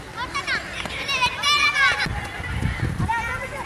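High-pitched shouting of children at play, two calls that slide up and down, the second one longer and louder, with a short call again near the end. A few low thumps sound under the middle of it.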